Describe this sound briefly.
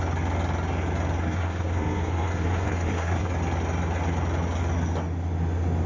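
Borewell drilling rig running steadily while drilling down a rod, a loud low drone with a hiss over it that shifts in strength a few times.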